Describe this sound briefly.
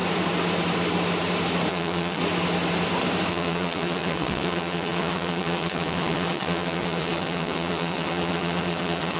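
Steady background hum and hiss, with a few light metallic clicks from a screwdriver working the screw terminals of a 24 V switch-mode power supply.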